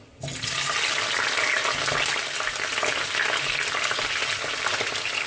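Sliced bell peppers and onions dropped into hot oil in a frying pan, starting to sizzle suddenly about half a second in and sizzling steadily with fine crackling after that.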